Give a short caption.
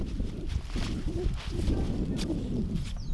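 Lettuce being harvested by hand: heads cut with a knife and pulled, leaves rustling with repeated crisp snaps, under gusty wind buffeting the microphone.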